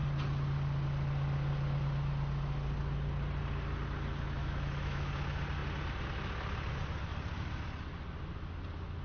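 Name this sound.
diesel engine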